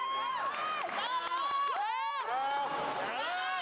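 Several high-pitched voices shouting and cheering, one long drawn-out call after another, overlapping and rising and falling in pitch.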